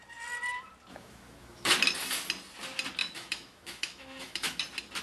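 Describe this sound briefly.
Level-crossing barrier booms lowering.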